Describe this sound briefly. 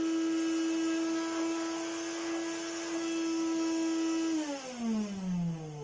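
1986 Hoover Compact S3458 cylinder vacuum cleaner's motor spinning up quickly and running steadily with a roar.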